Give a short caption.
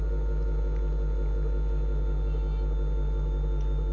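RC airboat's motor and air propeller running steadily, heard close up from on board.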